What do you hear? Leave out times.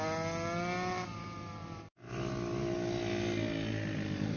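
Small mini motorcycle engines, a Bucci BR10GP mini supermoto among them, revving up and down through a corner.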